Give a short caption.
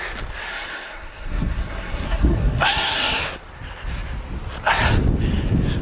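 A man breathing hard as he does pull-ups on an outdoor bar.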